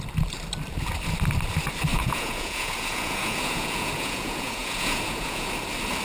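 Water slapping and splashing against a camera held at the surface, then from about two and a half seconds in a steady rush of broken wave water and wind as the wave carries the surfboard along.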